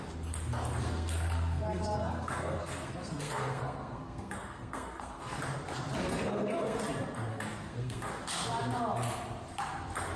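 Table tennis balls clicking off bats and tables in rallies, a quick irregular run of sharp ticks through the whole stretch.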